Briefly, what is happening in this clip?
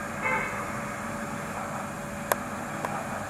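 Steady outdoor background rumble of distant traffic with a constant faint hum.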